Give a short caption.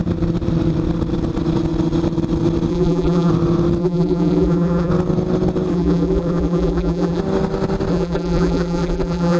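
Honda CB650F's inline-four engine running steadily at highway cruising speed, under heavy wind rush on the microphone.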